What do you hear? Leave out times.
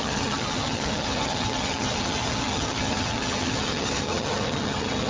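Steady machinery din of a waste-oil hydronic boiler plant running, with its circulating pumps.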